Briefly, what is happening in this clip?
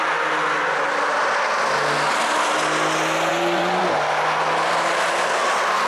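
High-performance test cars driven hard on a racetrack, passing one after another: engine notes climbing and dropping through gear changes over a steady spread of engine and tyre noise.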